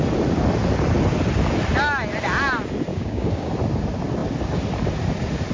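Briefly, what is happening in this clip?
Ocean surf breaking and washing in around the waders, with wind rumbling on the microphone.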